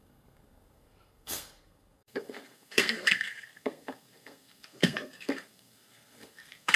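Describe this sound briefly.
Small cups and containers clinking and knocking on a dresser top.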